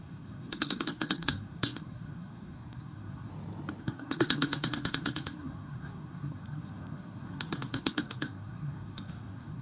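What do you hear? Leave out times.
Palette knife mixing thick wet acrylic paint: rapid sticky clicking and smacking as the blade presses into and lifts off the paint.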